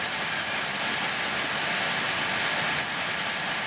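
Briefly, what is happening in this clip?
Large vertical band-saw mill running with its blade cutting through a big teak slab: a steady hissing rasp of blade in wood, with a faint high whine held throughout.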